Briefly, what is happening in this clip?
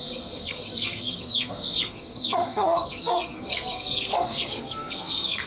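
A hen clucking a fast, rhythmic 'gog gog gog' as it settles to roost for the night.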